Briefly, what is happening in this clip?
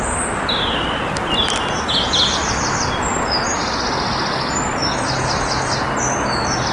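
Small birds chirping and twittering, with a couple of quick rattling phrases, over a steady low background rumble.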